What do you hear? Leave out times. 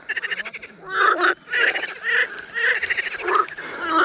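A chorus of frogs croaking, short pulsed calls repeating and overlapping one after another.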